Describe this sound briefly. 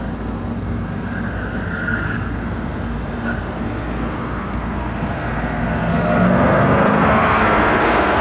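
C6 Corvette's V8 engine revving up and down as the car is driven hard through autocross cones, with short tyre squeals in the turns.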